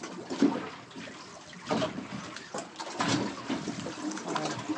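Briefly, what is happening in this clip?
Water sloshing and gurgling against the hull of a small boat at sea, with scattered short knocks and clicks.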